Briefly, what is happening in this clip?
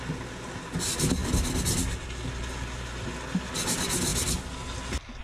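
A spatula scraping and knocking against a wok as vegetables and bean sprouts are stirred.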